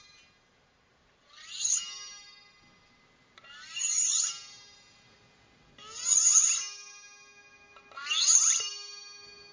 Trachoulas Beach, Gortina, Greece - Baglama slide against the rocks
You can hear a baglama sliding against the rocks, and some sea waves on the background. It was a really hot day.